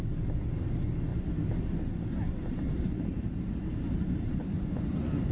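Boeing 777-300ER rolling out on the runway after landing, heard from inside the cabin: a loud, steady, deep rumble of the wheels and engines.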